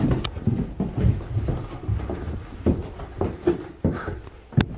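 Footsteps and shuffling as a person walks slowly through a room, with scuffs, thuds and a few sharp clicks of the handheld phone being jostled.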